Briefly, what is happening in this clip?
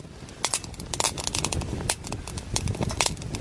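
Small wood fire crackling inside a metal hobo stove.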